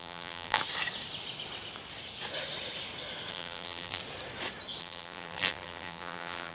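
A small short-handled steel spade chopping and scraping into dry, sandy forest soil while a hole is dug by hand, giving about five short, sharp strikes a second or so apart.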